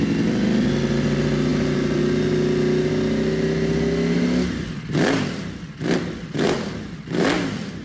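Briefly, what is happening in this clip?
Ducati Panigale V4 Speciale's V4 engine idling through an Akrapovic full titanium exhaust.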